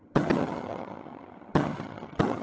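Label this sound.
firework cake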